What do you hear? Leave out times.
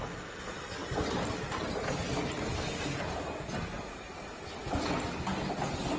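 Automatic power-cord crimping and plug-insertion machine running.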